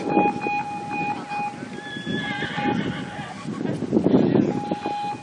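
Hoofbeats of a cantering show jumper on a grass arena under general outdoor noise. A steady high tone runs for about three and a half seconds, stops, then sounds again briefly near the end.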